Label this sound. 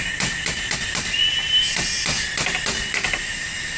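bamboo slats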